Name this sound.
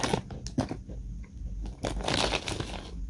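snack bag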